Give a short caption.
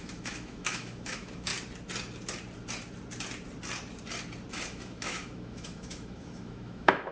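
Cooking utensils tapping and clinking against a skillet of vegetables while it is seasoned and stirred.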